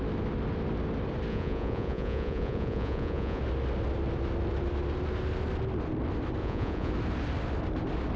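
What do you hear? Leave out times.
Aprilia motorcycle engine pulling under acceleration, mixed with heavy wind noise on the microphone.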